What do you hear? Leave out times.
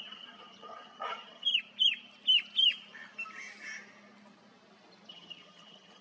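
Male Himalayan shrike-babbler (red-winged shrike-babbler) calling.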